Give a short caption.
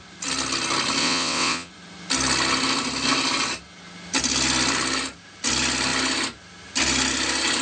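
Roughing gouge cutting into a spinning spindle blank on a wood lathe, over the steady hum of the lathe. The blank is still partly flat-sided, not yet round.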